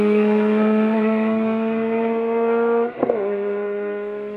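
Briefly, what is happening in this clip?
Hatchback race car's engine held at high revs as it climbs a hill-climb course.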